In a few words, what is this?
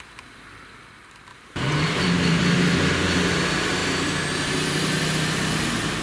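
vehicle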